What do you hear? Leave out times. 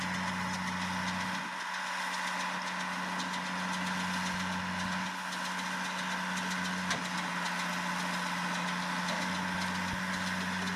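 New Holland T6070 tractor's six-cylinder diesel engine running steadily as it drives a Vicon RV1601 round baler.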